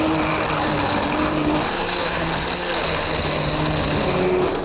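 Hand-held immersion blender running in a pot of soup, puréeing cooked swede: a steady motor whine over churning liquid, cutting off at the very end.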